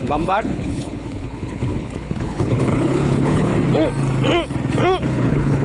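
Motorcycle engine running while riding, a steady low drone, with short wavering sung vocal phrases over it.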